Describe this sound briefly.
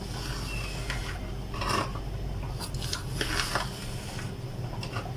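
Knife slicing a cucumber lengthwise on a plastic cutting board: a few faint, irregular cuts and taps.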